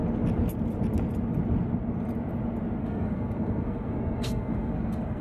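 Steady engine and road rumble heard from inside a car's cabin, with a faint tick about four and a half seconds in.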